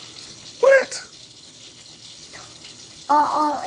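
A steady hiss, over which a young child makes one short, high-pitched vocal sound about a second in, then starts talking near the end.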